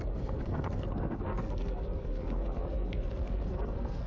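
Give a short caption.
Wind buffeting a bicycle-mounted GoPro's microphone while riding, a steady low rumble and hiss, with the camera's wind reduction switched off.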